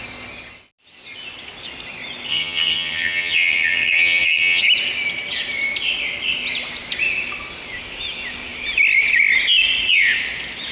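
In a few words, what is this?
bird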